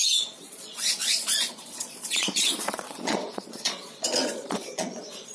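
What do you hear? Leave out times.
A rainbow lorikeet clambering about a wire cage: irregular clinks and rattles of beak and feet on the metal bars and wooden perch, with brief wing flutters.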